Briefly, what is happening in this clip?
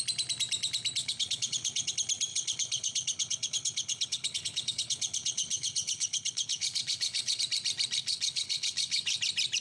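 Lovebird singing its 'ngekek': a long, rapid, high-pitched chattering trill that runs on almost without a break.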